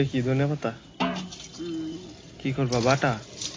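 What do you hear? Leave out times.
Water running from a tap and splashing over leafy greens as they are rinsed in a plastic basket, with a voice talking over it.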